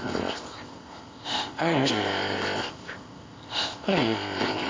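A puppy growling: two drawn-out growls about two and four seconds in, each starting high and falling in pitch, after a softer one at the start.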